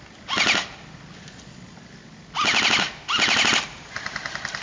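Airsoft rifles firing on full auto: a short rattling burst about half a second in, then two longer loud bursts back to back, then a quieter, longer rattle of rapid fire from a second gun farther off near the end.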